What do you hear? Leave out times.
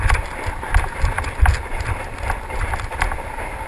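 Fat bike riding over snow: the wide knobby tyres rolling on packed snow, with frequent knocks and rattles from the bike over bumps and a low rumble of wind on the microphone.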